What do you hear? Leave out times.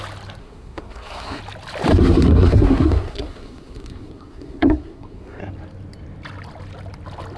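Water splashing and sloshing as a big hooked smallmouth bass thrashes at the surface beside a kayak and is scooped into a landing net.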